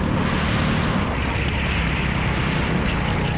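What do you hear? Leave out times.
Go-kart engine running at speed in onboard sound, its pitch rising and falling repeatedly as the kart accelerates and slows through corners, over a steady rush of noise.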